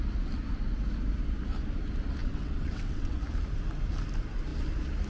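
A steady low rumble of outdoor town ambience, with faint scattered ticks above it.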